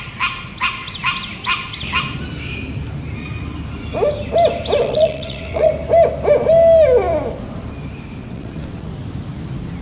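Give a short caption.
Barred owls calling: runs of quick, cackling hoots that speed up.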